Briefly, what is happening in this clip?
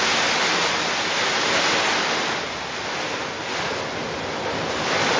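Hurricane Ike's wind blowing hard in gusts that rise and fall.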